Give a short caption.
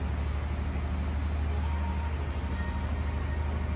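Boat engines running under way, a steady low drone.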